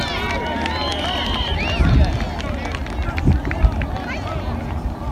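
Many distant voices of players and spectators talking and calling out across an open field, with a brief steady high tone about a second in and a few low bumps on the microphone.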